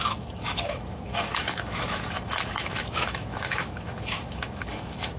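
Crunchy spicy chicken-flavoured snack being bitten and chewed close to the mouth: a run of sharp, irregular crunches, loudest and thickest about one to three and a half seconds in.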